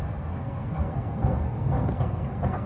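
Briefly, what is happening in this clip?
Articulated low-floor tram running past on street tracks through a curve: a steady low rumble of wheels on rail, with a few short clicks and knocks from the track.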